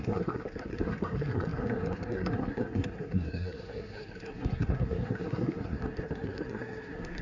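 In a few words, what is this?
water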